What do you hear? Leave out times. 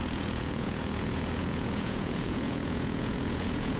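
Crate-class racing kart engine running hard at racing speed, heard from on board, its pitch wavering a little up and down through the turns of the dirt oval.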